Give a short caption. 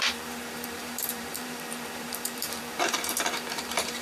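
Scattered light clicks and taps of hard 3D-printed plastic parts being fitted together and handled.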